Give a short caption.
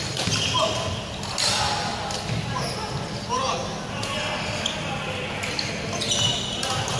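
Badminton play in a large, echoing sports hall: sharp, repeated racket hits on shuttlecocks and short shoe squeaks on the wooden court floor, with voices throughout.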